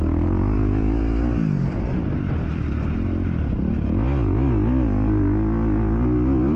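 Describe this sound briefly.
Motorcycle engines revving up and down over and over, as when riding through gears.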